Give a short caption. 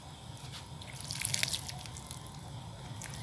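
Water trickling and dripping from a metal watering can's long spout onto the potting soil, with a few louder splashing spurts.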